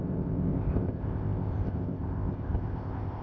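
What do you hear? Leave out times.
Heavy wind noise on the microphone over a Union Pacific EMD GP40-type "geep" diesel locomotive rolling slowly past, its engine running steadily underneath.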